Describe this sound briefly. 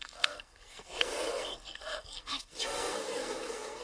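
A man blowing and huffing hard into his cupped hands in a string of breathy exhalations and rough vocal bursts of varying length.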